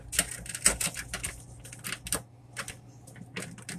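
Key and plastic cover of an enMotion paper towel dispenser being worked to unlatch it: an irregular run of small clicks and rattles, louder and closer together in the first half and sparser later.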